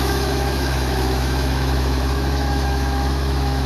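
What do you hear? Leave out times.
Belarus tractor's diesel engine running steadily under load while pulling a tine cultivator through the soil.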